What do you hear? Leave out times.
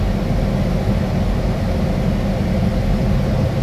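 Steady engine and road rumble heard from inside a moving vehicle's cab while driving at a constant pace.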